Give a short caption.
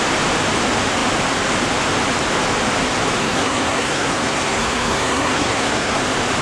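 Steady light rain: an even hiss of many fine drops falling.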